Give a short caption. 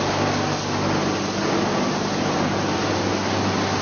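Steady drone of running machinery in a dairy farm's utility room: an even hiss with a low hum beneath it.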